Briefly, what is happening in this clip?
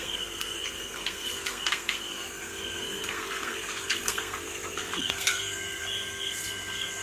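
Insect chirping in a rapid, steady pulsing trill, over a steady low hum.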